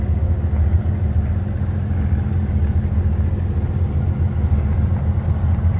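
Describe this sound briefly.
Insects chirping in quick, regularly repeated pulses, with a steady high insect whine, over a low steady rumble from the approaching diesel locomotives: a CP ES44AC leading five units working hard to get a heavy train rolling.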